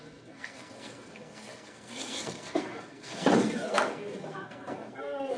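Indistinct voices over a steady hiss, with a sharp knock a little after three and a half seconds in.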